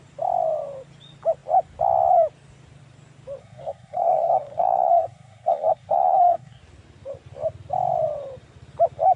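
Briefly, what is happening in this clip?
Spotted dove (tekukur) cooing over and over, in the unusual 'neken' call style.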